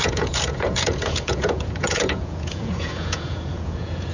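Quick run of small metallic clicks and ticks from hands working a bolt on a rusty front brake caliper and steering knuckle. It thins out after about two seconds.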